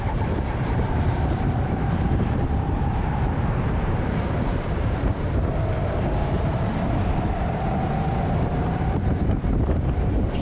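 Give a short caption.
SODI RT10 rental go-kart's engine running flat out on board, with heavy wind noise on the microphone. Its note drops as the kart slows for corners and climbs again as it accelerates out, over and over.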